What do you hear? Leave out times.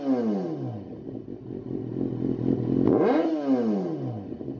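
Kawasaki Z800's inline-four engine through a Lextek GP1 slip-on silencer, idling and blipped on the throttle.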